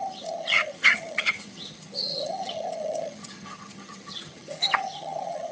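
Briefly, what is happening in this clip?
Birds cooing softly.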